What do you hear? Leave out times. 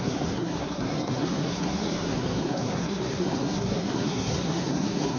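Steady road and tyre noise with engine hum inside a vehicle's cabin cruising at highway speed.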